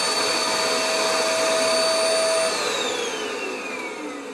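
Small hand-held vacuum cleaner with a hose running steadily at the carpet, then switched off about two and a half seconds in, its whine falling in pitch as the motor winds down.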